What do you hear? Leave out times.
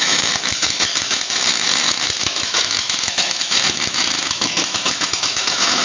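Robotic gas-shielded wire-feed (MIG/MAG) welding arc on a steel truss: after a brief hiss.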